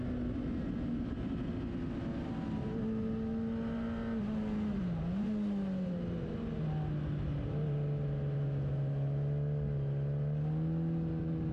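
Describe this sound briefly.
Sportbike engine at track pace, revving up and down.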